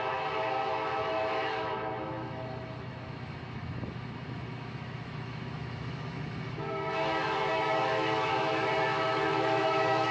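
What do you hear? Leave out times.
Diesel locomotives of a loaded rock train sounding a multi-note air horn in the long, long, short, long pattern for a grade crossing. Under the horn, the low rumble of the engines grows louder as the train draws near.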